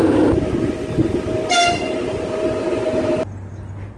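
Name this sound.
train horn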